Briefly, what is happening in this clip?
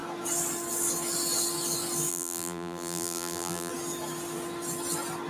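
150-grit abrasive paper held against a small wooden workpiece spinning on a wood lathe: a hissing rasp of sanding that comes and goes, breaking off briefly a few times, over the lathe motor's steady hum.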